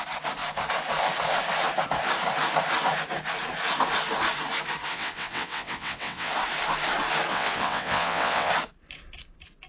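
Soft-bristle brush scrubbing saddle-soap lather into an old leather scabbard in rapid back-and-forth strokes. The scrubbing stops about a second and a half before the end, leaving a few faint taps.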